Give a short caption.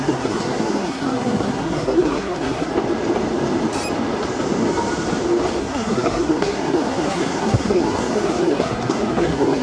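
An InterCity 125 (HST) with Mark 3 coaches rolling over a railway bridge overhead.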